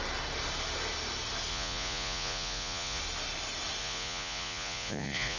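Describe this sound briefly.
Steady background hiss of an outdoor interview recording in a pause between speech.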